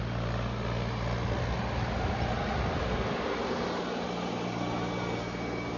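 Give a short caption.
Mahindra DI diesel tractor engine running hard as the tractor spins in tight circles on loose ploughed soil, with a rushing noise of tyres and flung soil.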